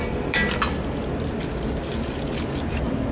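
Two sharp, ringing clinks of a utensil against cookware, about half a second apart, with a softer tap just after, over a low steady hiss.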